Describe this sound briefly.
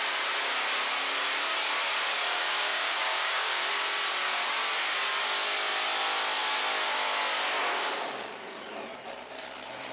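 Supercharged 572-cubic-inch all-aluminum Hemi V8, with twin carburetors, running steadily at low revs.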